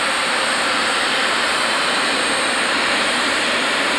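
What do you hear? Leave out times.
Boeing 747-100's four Pratt & Whitney JT9D turbofans.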